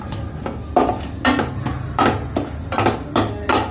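Wooden spatula stirring cashew and almond slivers in ghee in a non-stick frying pan, scraping and knocking against the pan about twice a second.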